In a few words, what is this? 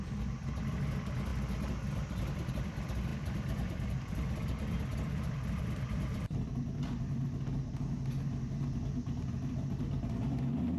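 truck engine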